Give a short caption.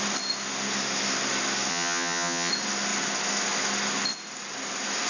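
Steady loud hiss with a low electrical hum from an open microphone, with a few faint keyboard clicks as code is typed.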